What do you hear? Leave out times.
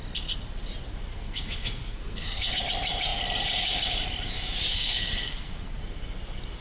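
A bird, which the uploader takes for a sapsucker, giving faint bursts of rapid, evenly spaced sharp high notes.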